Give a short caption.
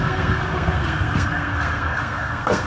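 A siren wailing.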